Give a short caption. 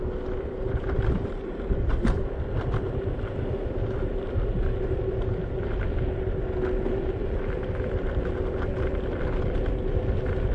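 A scooter riding along, its motor giving a steady whine, with wind rushing over the microphone.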